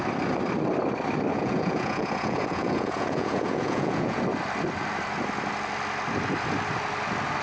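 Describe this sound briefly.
Liebherr A900C wheeled excavator's diesel engine running while the hydraulics work the boom and slew the upper structure.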